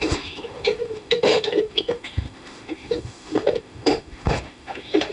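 Scattered clicks and taps of hands handling a plastic toy money box, a few of them sharper knocks, with denser rustling near the end.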